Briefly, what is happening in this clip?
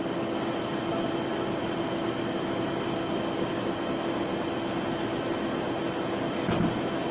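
A steady machine hum holding a few constant tones.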